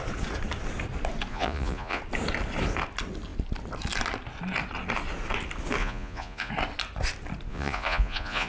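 Two men biting and chewing chicken drumsticks and rice eaten by hand, heard close up as irregular wet chewing and short clicks.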